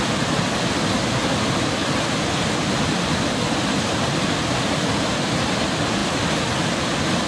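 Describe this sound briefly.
Turbulent white water rushing and churning at a dam: a steady, unbroken rush of flowing water.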